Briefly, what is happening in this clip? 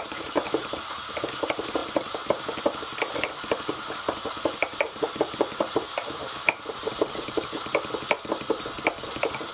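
A utensil stirring mayonnaise and Sriracha in a small glass, clicking quickly and irregularly against the glass, over a steady sizzle of swordfish searing in a pan.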